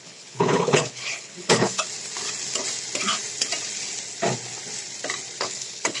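Metal spatula stirring and scraping food frying in a pan, in irregular strokes about once a second, over a steady sizzle of hot oil.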